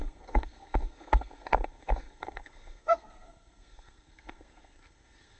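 Running footsteps in sneakers on a plastic dek hockey court, about two and a half strides a second, heard thudding through a body-worn camera, stopping about two and a half seconds in. A short high squeak follows about three seconds in.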